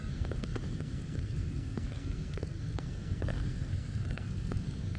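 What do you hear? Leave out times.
Rain on an umbrella: scattered sharp drops tapping on the canopy, over a steady low rumble.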